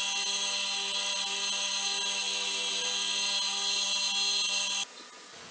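Electric motor spinning a polishing wheel on its shaft, running at a steady whine with many high tones. It stops abruptly about four and a half seconds in, leaving only faint room noise.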